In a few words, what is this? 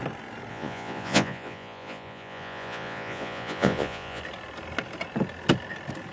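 washing machine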